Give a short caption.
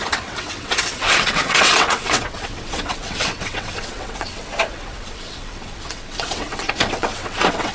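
Paper rustling and crackling in irregular bursts as a folded letter is drawn out of a brown paper envelope and unfolded.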